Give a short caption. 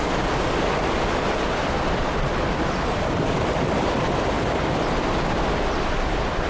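Sea surf washing ashore.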